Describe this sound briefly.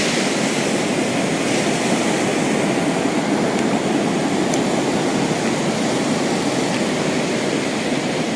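Ocean surf breaking and washing up a sandy beach, a steady rushing hiss of waves.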